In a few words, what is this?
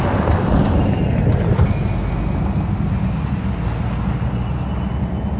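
pickup truck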